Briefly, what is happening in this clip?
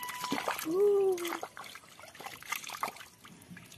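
Muddy ditch water sloshing and dripping as hands scoop and grope through it, with scattered small splashes and drips.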